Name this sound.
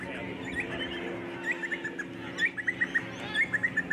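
bird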